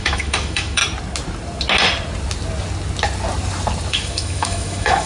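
Wooden spatula stirring minced garlic frying in oil in a non-stick wok, with a quick run of scraping clicks against the pan and one louder stroke about one and a half seconds in, over a faint sizzle.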